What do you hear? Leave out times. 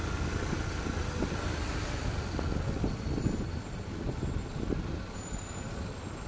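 Motorcycle ridden along a road.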